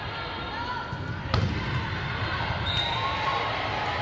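A volleyball struck hard once, about one and a half seconds in, over the voices of players and spectators in the gym. A short high squeak sounds near the three-second mark.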